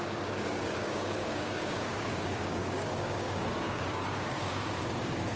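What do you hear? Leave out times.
A pack of IMCA Northern SportMod dirt-track race cars running laps at speed. Their engines blend into one loud, steady drone whose pitch wavers up and down.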